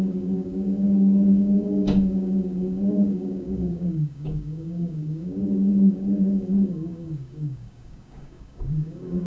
Mateckiego street, corridor - wind through sliding door slit
wind gushing through a small slit. rumble of a window in the room. some sound of construction nearby. (roland r-07)
Poznań, Poland, 14 May 2019